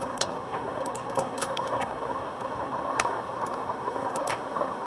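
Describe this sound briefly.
Plastic building-block parts of a toy robot car clicking and rattling as they are handled and pressed together, a wheel going onto its axle: light, irregular clicks over a steady background hiss.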